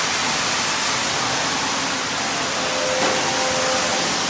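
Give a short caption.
Steady, loud din of running sawmill machinery, with boards riding along roller conveyors.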